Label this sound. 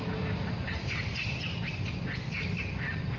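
animal calls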